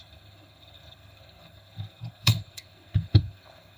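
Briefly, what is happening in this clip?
Tailor's fabric shears snipping through cloth with faint, irregular clicks.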